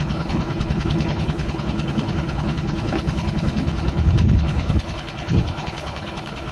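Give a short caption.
Small boat's motor running steadily under way, a fast even putter.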